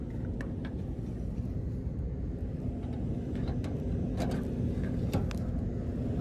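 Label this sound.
customs cable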